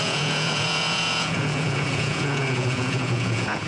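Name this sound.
car engine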